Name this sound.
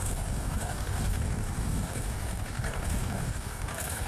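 tractor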